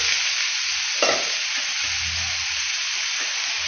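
Beef liver and cubed potatoes sizzling in oil in an aluminium karai, a steady frying hiss, with a single knock about a second in.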